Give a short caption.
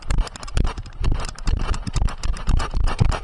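Loud rumbling, buffeting noise on a camera carried by a rider on horseback, pulsing in time with the horse's stride.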